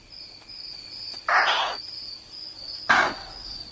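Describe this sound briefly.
Night insect chorus: crickets trilling steadily in a high pulsing tone.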